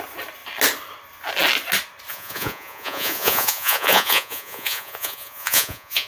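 Nitrile gloves being pulled onto the hands: rubbery rustling and crinkling, with several sharp clicks scattered through it.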